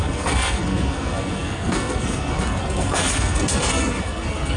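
Passenger train running along the track, heard from a coach: a steady low rumble of wheels on rail with several sharp clacks at irregular intervals.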